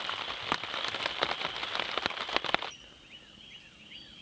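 Dense crackling and popping noise full of sharp clicks for about three seconds. Then, after a sudden drop in loudness, a faint steady high tone with a short falling chirp repeated about twice a second.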